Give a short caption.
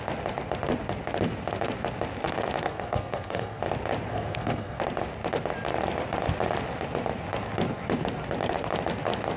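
Aerial fireworks display.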